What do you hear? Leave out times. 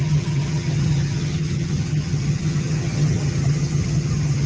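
A slow procession of cars driving past close by: a steady low engine rumble.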